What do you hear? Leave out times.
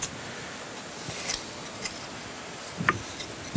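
Wooden blocks cut from 2x4 lumber being set and wedged against a cast-iron steam chest: a few separate knocks and clicks spread out irregularly.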